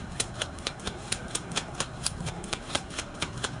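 A tarot deck being shuffled by hand, overhand style: packets of cards dropped and slapped from one hand onto the other, making a quick irregular run of soft card clicks, several a second.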